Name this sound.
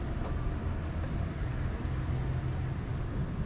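ambience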